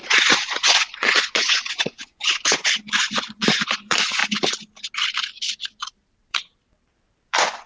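Scissors cutting a cup out of a molded-pulp cardboard egg carton: a quick, irregular run of snips and rustles for about six seconds, then two single snips near the end.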